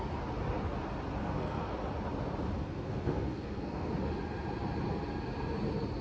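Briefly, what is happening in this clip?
Cabin noise of a Kawasaki–Nippon Sharyo C751B metro train running between stations: a steady rumble of wheels on rail, with faint steady high tones over it.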